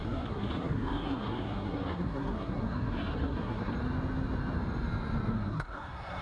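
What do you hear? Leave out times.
Small RC airplane's electric motor and propeller whine, heard from its onboard camera under wind rush.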